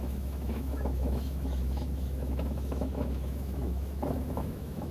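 Safari ride truck driving along, a steady low engine rumble with occasional knocks and rattles from the vehicle.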